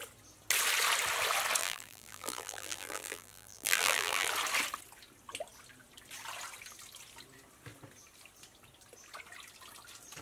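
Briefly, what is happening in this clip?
Raw pig legs being scrubbed by hand in a steel bowl of water: water sloshing and trickling.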